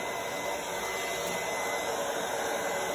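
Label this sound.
hair dryer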